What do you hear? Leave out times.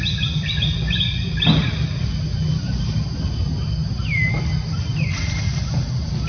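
Forest ambience: a bird calls in four bursts of rapid chirps, with a few short falling whistles in between, over a steady high insect drone.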